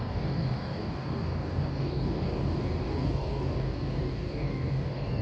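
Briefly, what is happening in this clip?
Bus engine running in a steady low drone as the bus crawls slowly over rough, rocky ground.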